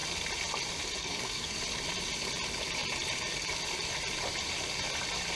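Food frying in a pan: a steady sizzle with a few faint clicks.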